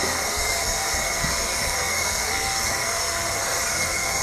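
Steady whirring noise with a faint high whine, even and unbroken.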